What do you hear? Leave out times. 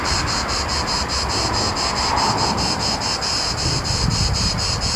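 A steady, high, buzzing insect chorus with a fast, even pulse, joined by irregular gusts of wind on the microphone.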